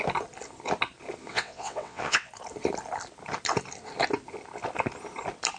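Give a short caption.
A person chewing denture-shaped gummy candies right at a clip-on microphone.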